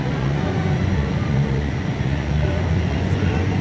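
Steady low drone of a ferry's engines, with people's voices murmuring in the background.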